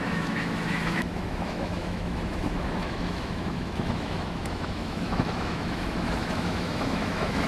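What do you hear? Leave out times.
Powerboats running past at speed one after another: engines running under the rush of water and spray from the hulls, with wind on the microphone.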